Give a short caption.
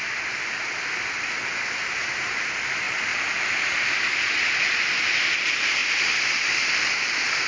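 Rushing water of a small rocky mountain stream cascading over boulders, a steady hiss.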